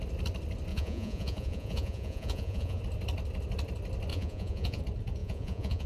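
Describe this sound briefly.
Motorcycle and scooter engines idling close by, a steady low rumble with a fine rapid ticking on top.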